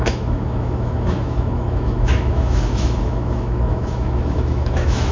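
Soft, brief scraping strokes of a painting tool spreading thick oil paint on canvas, a few in succession, over a steady low hum.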